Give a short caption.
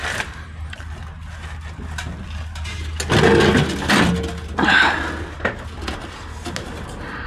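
Knocks, scrapes and clatter of objects being handled.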